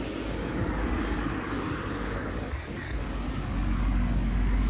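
Road traffic: a vehicle passing with a steady rumble of engine and tyres, growing louder about four seconds in.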